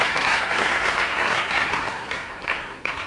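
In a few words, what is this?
audience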